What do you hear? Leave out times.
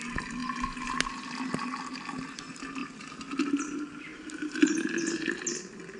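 Hot water being poured from a metal pot into a thermos, with the pitch of the filling rising steadily as the thermos fills.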